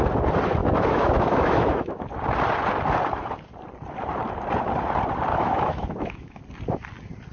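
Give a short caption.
Shuttle bus engine running.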